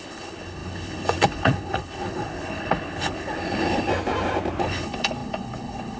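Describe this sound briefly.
Plastic steering column shroud and dash trim being handled and pressed back into place: scattered sharp clicks and knocks, a few of them loud, over light rustling.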